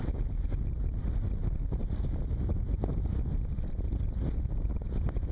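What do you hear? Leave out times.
Wind buffeting an outdoor microphone on the water: a loud, continuous low rumble that rises and falls in gusts.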